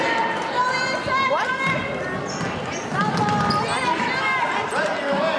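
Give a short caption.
Basketball game sounds in an echoing gym: the ball bouncing on the hardwood, sneakers squeaking, and players and crowd calling out.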